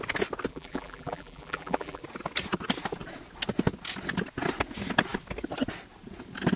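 A screwdriver turning screws out of the plastic back case of a Spektrum DX9 radio transmitter: faint, irregular small clicks and taps.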